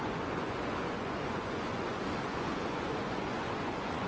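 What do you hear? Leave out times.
Upper Mesa Falls, a large waterfall, rushing.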